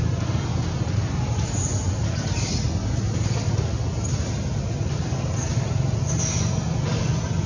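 A steady low engine rumble, with a few short high chirps now and then.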